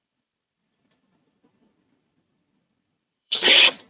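Silence, then near the end a single short, loud rustle and bump of the webcam and its microphone being handled and moved.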